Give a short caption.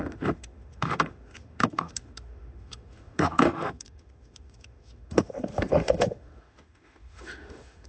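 Metal clinks, knocks and clicks of a hand tool and 10 mm bolts as an alternator's mounting bolts are fitted.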